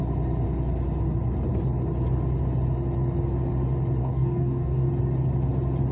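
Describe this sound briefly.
Truck's diesel engine running steadily with a loud, unmuffled exhaust drone: the flexible exhaust section (serpentina) has burst, so the exhaust runs effectively straight-piped.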